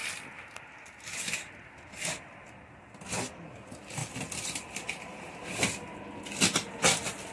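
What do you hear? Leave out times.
Box cutter slicing through packing tape and cardboard, with cardboard flaps tearing and being pulled open: a run of irregular crackles, scrapes and rips.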